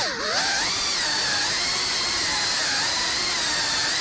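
FPV drone's electric motors and propellers whining at high pitch. The pitch drops sharply and climbs back about half a second in as the throttle is cut and reapplied, then holds fairly steady.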